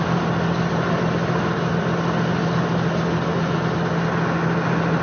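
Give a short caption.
Heavy diesel engines of a bus and a lorry running close by at low revs: a steady low hum with engine noise.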